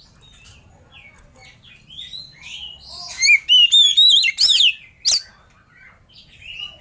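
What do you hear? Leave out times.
Oriental magpie-robin singing.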